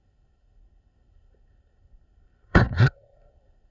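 Climbing rope brushing across the action camera's housing: a brief loud scraping burst in two quick pulses about three seconds in, followed by a faint steady hum that fades out just before the end.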